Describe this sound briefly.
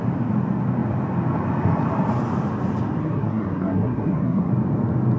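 Car driving.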